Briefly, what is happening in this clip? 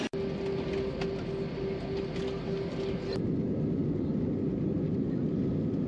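Airport apron noise with a steady high whine of jet engines.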